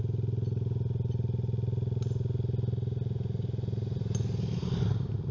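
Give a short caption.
Motorcycle engine running steadily while riding along a road.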